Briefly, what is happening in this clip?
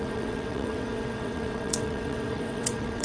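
Outside micrometer's ratchet thimble clicking in two short runs of small, sharp clicks as it is turned down onto the part, over a steady electrical hum.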